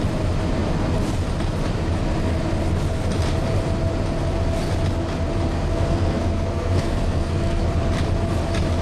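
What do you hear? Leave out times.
Walt Disney World monorail running at speed on the EPCOT line, heard from inside the cabin.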